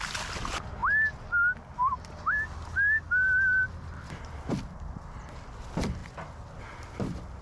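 A person whistles a quick run of about six short notes, each sliding up and then holding, over a steady low wind rumble on the microphone. About five dull thumps follow, spread a second or so apart.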